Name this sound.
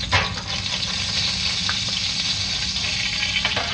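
frying pan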